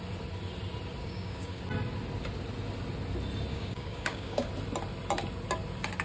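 Steady low background rumble, with several sharp metallic clinks about three and a half to five and a half seconds in, from a steel spoon and steel bowl as mutton is packed into a clay handi.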